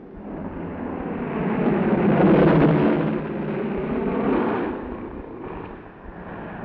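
C-47 transport's twin radial piston engines, growing louder as the plane comes in low over the landing zone, loudest about two and a half seconds in, then fading.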